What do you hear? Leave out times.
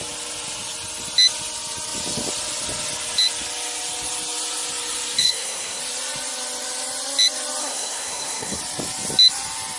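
Dragonfly KK13 quadcopter's brushless motors and propellers humming as it descends on return-to-home and lands automatically, growing louder as it comes down close.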